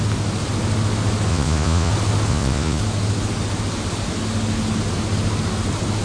Quemigny-sur-Seine, France - Wind in the trees
On the completely bare fields of the Burgundy area, wind rushes in a copse. Trees fold into the wind.
30 July 2017, 14:00